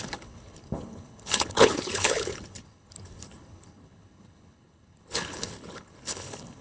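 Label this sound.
hoe digging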